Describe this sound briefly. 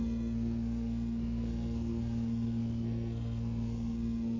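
Cabin drone of a Britten-Norman Trislander's Lycoming six-cylinder piston engines and propellers in cruise, a steady, loud, deep hum.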